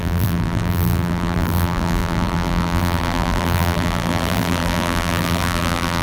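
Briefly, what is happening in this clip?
Road traffic: heavy diesel trucks and motorbikes driving past.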